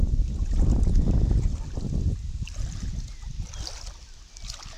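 Wind buffeting the camera microphone in gusty low rumbles, dying down about halfway through.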